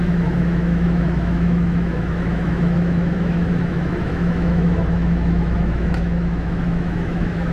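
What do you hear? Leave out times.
Steady low mechanical hum with a rumble beneath it, the drone of subway station machinery, unchanged as the platform is left behind.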